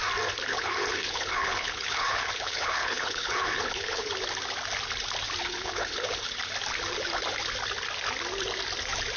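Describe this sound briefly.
Fountain jets splashing and trickling steadily into a stone basin.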